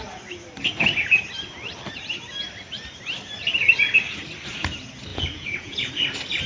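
Small birds chirping in quick, repeated twittering calls, with a few faint short knocks among them.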